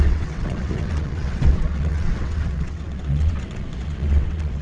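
A boat's motor running steadily under way, with wind and water noise rumbling on the microphone.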